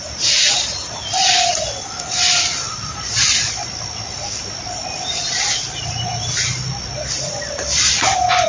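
A rabbit tearing and chewing a large leaf, with the leaf rustling and crackling in short bursts about once a second and a couple of sharp clicks. Faint bird calls sound in the background.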